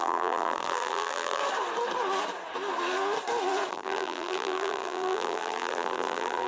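Nissan GT-R drift car's engine revving up and down, rising and falling again and again as it slides sideways, with its tyres squealing.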